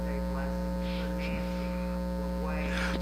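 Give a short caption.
Steady electrical mains hum under faint, distant murmured voices.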